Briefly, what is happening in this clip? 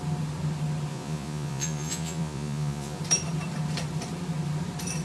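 Glass laboratory glassware clinking as a glass acid bottle and beakers are handled.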